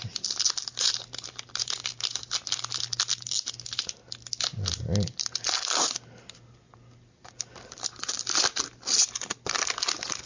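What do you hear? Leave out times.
Foil wrapper of a Magic.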